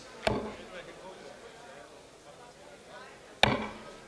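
Two darts striking a Blade 4 bristle dartboard, each a single sharp thud, about three seconds apart; the second is the louder.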